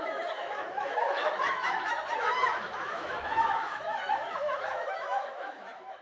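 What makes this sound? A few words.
laughter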